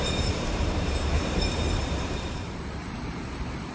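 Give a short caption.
Cargo train of the Alishan Forest Railway approaching out of sight: a low diesel rumble with high, thin wheel squeal from the curving narrow-gauge track.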